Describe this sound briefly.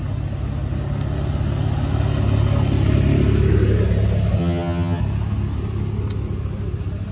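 A road vehicle passing by.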